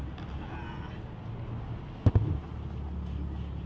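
Low, steady car engine and road rumble heard from inside the cabin as the car moves slowly. A single sharp knock comes about two seconds in.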